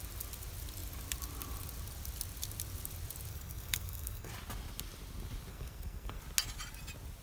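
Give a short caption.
Wood campfire crackling.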